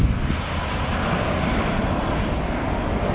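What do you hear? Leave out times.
Boeing 737-800's CFM56-7B jet engines during touchdown and roll-out on a wet runway.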